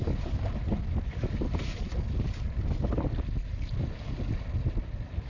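Wind buffeting the microphone on a small open boat at sea, with a few short knocks and scrapes as a lobster pot line is hauled in by hand over the side.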